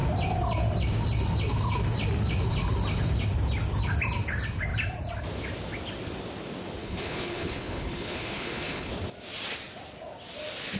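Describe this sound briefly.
Birds and insects calling.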